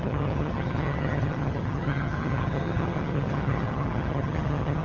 Bruno-Apitz-Straße, Berlin Buch - appartement building block, night ambience
night ambience within Plattenbau building block, voices, someone's whisteling
(SD702, Audio Technica BP4025)